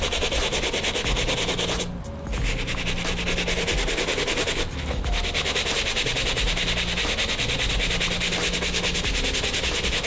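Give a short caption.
A brush wet with sneaker cleaning liquid scrubs the white leather upper of a Nike Air Force 1 in quick back-and-forth strokes, working up a lather.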